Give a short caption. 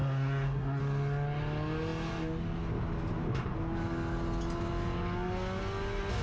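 Onboard sound of a Mercedes CLA45 AMG race car's turbocharged four-cylinder at racing pace.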